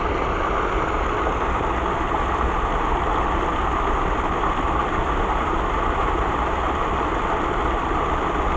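Stream water rushing steadily down a small stone-lined cascade.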